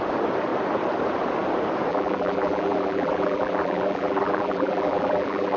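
Steady background hiss with a faint hum.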